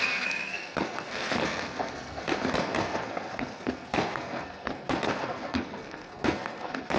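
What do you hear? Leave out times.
Fireworks display.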